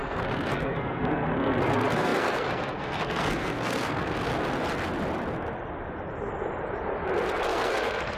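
Single-engine fighter jet flying a display pass, a loud rushing engine noise that swells about one and a half seconds in and again near the end.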